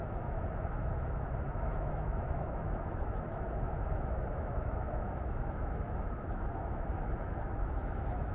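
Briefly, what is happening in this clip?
Steady rumble of highway traffic, a constant wash of low noise with no single vehicle standing out.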